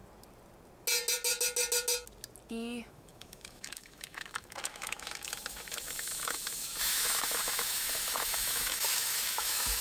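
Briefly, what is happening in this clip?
Ground beef sizzling as it cooks.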